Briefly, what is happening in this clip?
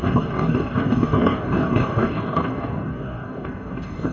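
New Year's fireworks going off: a dense run of crackles and pops over a low rumble.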